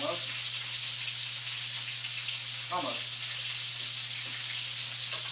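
Breaded chicken pieces pan-frying in oil in a skillet: a steady sizzle.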